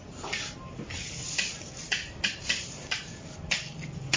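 Close-up eating sounds: chewing and mouth smacking in irregular sharp clicks, with light clinks of a spoon on a plate.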